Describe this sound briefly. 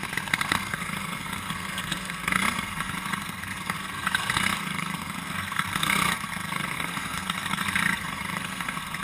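Racing go-kart's small engine running hard at race pace, heard from on board the kart.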